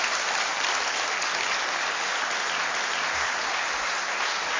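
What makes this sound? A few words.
applause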